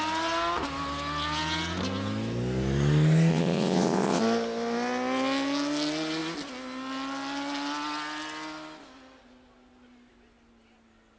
Scarborough District, UK - Motorcycle Road Racing 2016 ... Gold Cup ...
Senior practice ... 1000cc Mere Hairpin ... Oliver's Mount ... Scarborough ... open lavaliers clipped to baseball cap ...